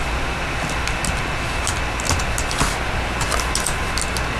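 Typing on a computer keyboard: irregular keystrokes with short gaps between them.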